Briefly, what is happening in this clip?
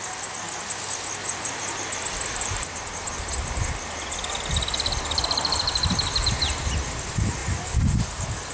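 Crickets chirping in a fast, steady pulse.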